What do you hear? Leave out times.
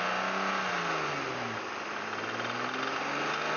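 Mazda 2.5-litre KL V6 engine being revved from idle again and again. The revs climb slowly, are held and fall back several times.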